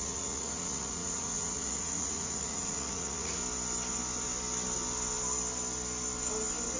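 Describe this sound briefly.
Airbrush makeup compressor running with a steady hum, and the airbrush gun hissing air as it sprays.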